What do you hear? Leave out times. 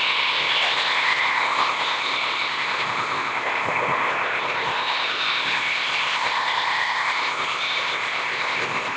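Carlisle & Finch #18 electric trolley, a 2-inch-gauge nickel-finish toy from 1907–8, running on DC power round a loop of track: a steady mechanical clatter of its electric motor and wheels on the rails.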